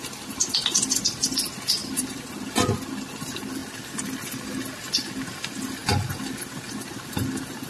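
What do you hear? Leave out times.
Cashew appam batter frying in groundnut oil on a low flame.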